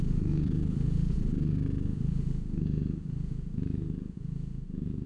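Domestic cat purring close up, a steady rhythm of in-and-out breaths that fades toward the end.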